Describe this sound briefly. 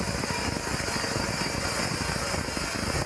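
Band sawmill cutting lengthwise through a red meranti log.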